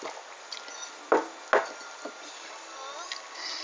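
Two sharp knocks about half a second apart, over faint voices.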